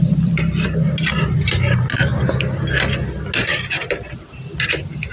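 Metal fork and spoon clinking and scraping against a plastic bowl of noodles: a string of about a dozen irregular clinks.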